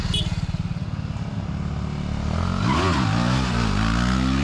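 Motorcycle engine running with a rapid low pulse, then revved sharply about three seconds in and held at uneven, higher revs.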